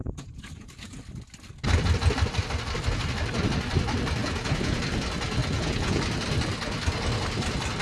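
A fishing boat's engine running under way, with wind on the microphone and the hull moving through choppy water; it starts suddenly about one and a half seconds in, after a quiet stretch of faint handling clicks as a small fish is unhooked.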